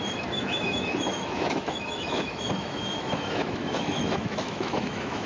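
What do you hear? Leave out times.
Garib Rath passenger coaches rolling slowly past during shunting, their wheels clicking over rail joints.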